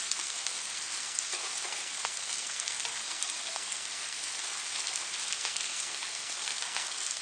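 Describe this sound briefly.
Steady rain falling: an even hiss with a few louder single drops ticking out of it.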